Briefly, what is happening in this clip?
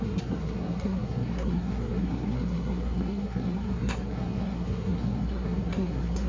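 Close-up eating sounds of fried flounder being chewed: scattered sharp crunches and mouth clicks, a dozen or so, over a steady low hum.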